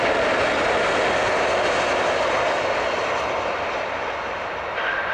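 Airbus A340-300 jet engines running at approach power as the airliner flares just above the runway to land: a steady rushing jet noise whose pitch slowly falls. A thin steady high whine joins near the end.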